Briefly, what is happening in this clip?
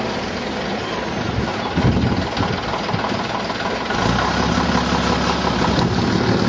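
Engines running with wind on the microphone.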